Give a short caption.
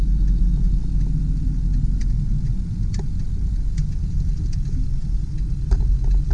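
The 1999 Ford F-250 Super Duty's 7.3-litre turbo diesel V8 is running under way with low road rumble.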